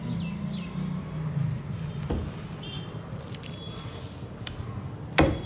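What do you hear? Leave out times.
Heavy curved fish knife chopping into a large sea bass on a wooden log chopping block.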